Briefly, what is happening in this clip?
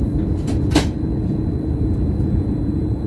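Steady running rumble of a BLS RABe 515 electric multiple unit at speed, heard from the driver's cab, with a faint steady high whine.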